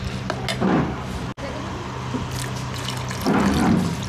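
A steel ladle clicks twice against an iron kadhai while stirring sev. About three and a half seconds in, a thin liquid is poured from a mixer-grinder jar into the hot pan, splashing and gurgling.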